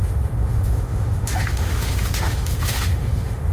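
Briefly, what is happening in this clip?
Water splashing and dripping in a metal basin as a baby monkey is washed by hand, many small irregular splashes and drips, with a steady low rumble underneath.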